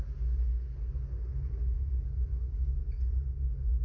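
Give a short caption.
Steady low rumble of wind and road vibration on the microphone of a road bike riding uphill.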